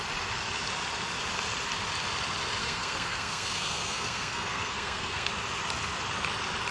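Steady outdoor noise: wind buffeting the microphone over the constant splashing of a pond fountain, an even hiss with a fluctuating low rumble.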